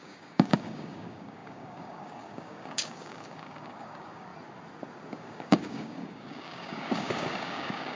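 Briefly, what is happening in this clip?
Aerial firework shells bursting.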